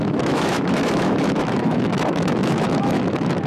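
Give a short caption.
Speedboats running at high speed: engine noise mixed with rushing water and heavy wind on the microphone.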